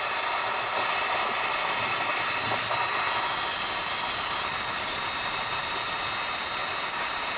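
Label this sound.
heat gun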